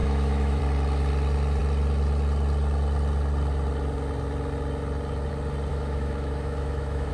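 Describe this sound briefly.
Engine of a Lima cable power shovel running steadily as the machine digs, hoists and swings.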